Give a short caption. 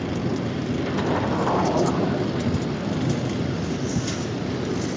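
Steady city traffic and rushing wind heard from a moving bicycle.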